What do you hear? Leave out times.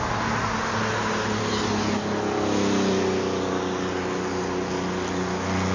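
Cars passing by on the road, their engine and tyre noise swelling and fading.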